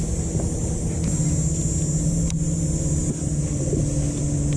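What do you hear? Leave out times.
Electric trolling motor of an Old Town AutoPilot 120 kayak humming steadily as it holds the boat in place on GPS spot lock.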